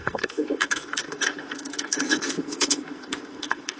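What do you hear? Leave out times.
Scattered light clicks, taps and clinks of flat-pack furniture parts being handled and fitted, such as plastic hinge brackets and hardware on a particleboard panel.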